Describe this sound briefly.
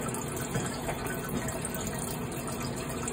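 Microwave oven running: a faint steady hum with fan hiss.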